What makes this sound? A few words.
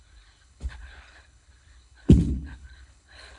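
kettlebell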